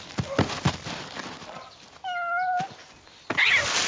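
A couple of sharp slap-like hits in the first second, then a single cat meow, fairly level in pitch and about half a second long, a little over two seconds in. A short harsh noise follows near the end.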